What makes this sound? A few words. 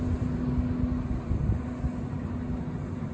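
truck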